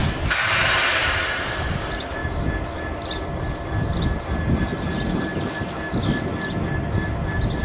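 Class 66 diesel locomotive standing with a train of hopper wagons, its engine running low under a steady high-pitched tone. About half a second in, a loud hiss of air lasts a second or so. Small birds chirp in the background.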